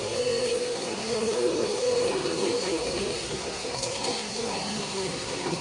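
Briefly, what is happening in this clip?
Vacuum cleaner running with a steady motor whine, its lower tones dipping and wavering.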